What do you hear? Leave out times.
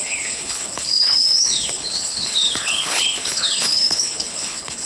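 Birds calling all around.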